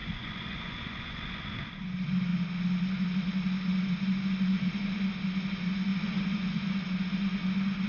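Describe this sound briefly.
Classic VW Beetle driving at road speed, heard from a camera mounted on the outside of the car: a steady mix of air-cooled flat-four engine hum, wind and tyre noise.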